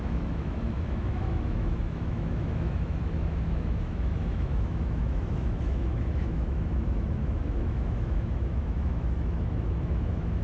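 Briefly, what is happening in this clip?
Electric train running.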